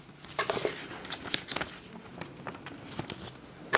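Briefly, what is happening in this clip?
Hands opening a cardboard shipping box and handling its packing: tearing and crinkling of cardboard and clear plastic wrap.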